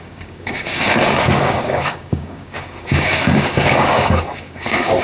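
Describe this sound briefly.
A utensil stirring dry flour and spices in a mixing bowl, scraping and rubbing against the bowl in irregular strokes.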